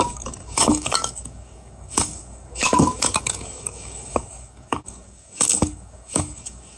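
Hatchet splitting dry boards into kindling on a log chopping block, with a dozen or so sharp, irregular wooden knocks, along with split sticks clattering against one another as they are moved onto the pile.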